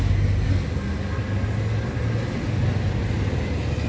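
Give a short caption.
City street traffic.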